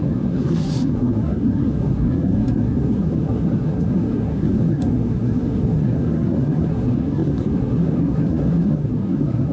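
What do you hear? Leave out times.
Airliner cabin noise in flight: a loud, steady low rumble of engines and rushing air, with a faint steady hum above it.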